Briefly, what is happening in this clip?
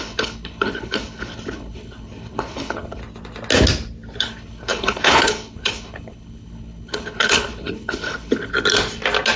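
Scattered sharp metallic clicks and knocks from handling a steel military ammo can: a plastic zip-tie seal is worked free of the latch and the latch lever is pulled open.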